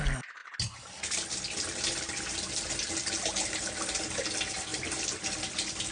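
Tap water running steadily into a small washbasin while someone washes their hands at it. The water starts just under a second in, right after a low hum cuts off.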